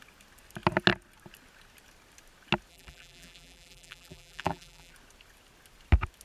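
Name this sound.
water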